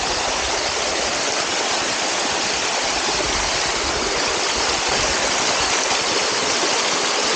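Steady rush of running water from a mountain stream, even and unbroken, over an uneven low rumble.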